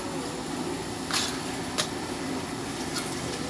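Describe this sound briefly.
Live blue crabs shifting in a metal wok, their shells and legs giving a few sharp clicks and taps against the metal, over a steady hum.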